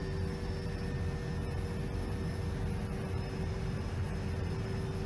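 Helicopter cabin noise: steady low rumble of the rotor and turbine with a constant whine over it.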